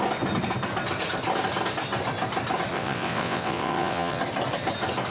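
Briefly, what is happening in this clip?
Mine train roller coaster climbing its chain lift hill: the lift chain rattling and the anti-rollback dogs clacking in a rapid, steady run, with a faint steady whine from the lift drive.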